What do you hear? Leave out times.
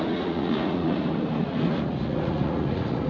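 An airliner climbing out after takeoff and passing by.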